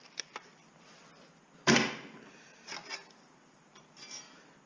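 Knocks and clatter from handling scrap parts: two small clicks, then one loud sharp knock with a brief ring about two seconds in, followed by softer knocks.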